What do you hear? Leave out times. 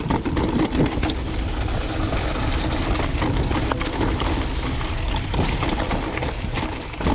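Canyon Spectral AL 6.0 mountain bike ridden down a dusty, rocky trail: tyres crunching over gravel and stones, the bike rattling over bumps, with wind rushing over the microphone.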